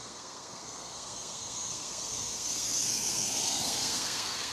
Sound effects > Vehicles
tampere car24
car passing by near Tampere city center
automobile, car, vechicle